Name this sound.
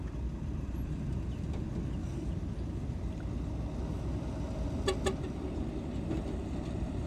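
heavy machinery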